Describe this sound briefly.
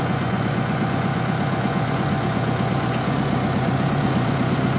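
Tractor diesel engine running steadily at idle while a twin-rotor hay rake is hydraulically lowered from its raised transport position.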